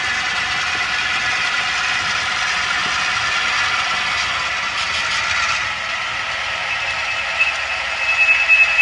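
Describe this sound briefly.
Two HO-scale diesel locomotives (an Athearn GP15-1 and an Atlas MP15) run slowly on SoundTraxx Tsunami2 sound decoders: simulated diesel engine sound from their small onboard speakers, with the clatter of the models' wheels on the track.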